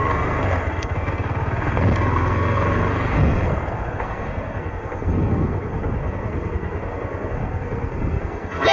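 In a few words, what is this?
motorcycle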